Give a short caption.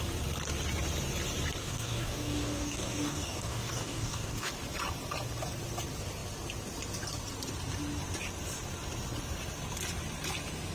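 Muddy rain runoff gushing into a roadside drain grate, with sharp splashes as a hand clears debris from the grate's slots.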